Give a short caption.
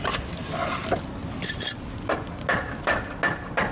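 Wooden cribbing blocks knocking and scraping as they are stacked and pushed under a car's frame.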